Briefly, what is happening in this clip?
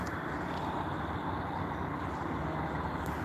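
Steady low rumble of big-rig truck engines idling.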